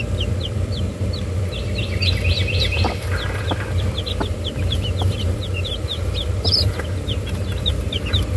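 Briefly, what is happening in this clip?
Chicks peeping, a steady stream of short, high, falling cheeps.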